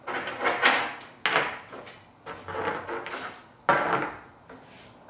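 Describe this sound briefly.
Small stones being set down and slid one at a time across a hard tabletop.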